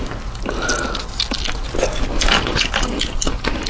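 Fingers peeling the shell off a sauced crayfish tail: irregular small wet clicks and crackles of shell, coming thicker in the second half.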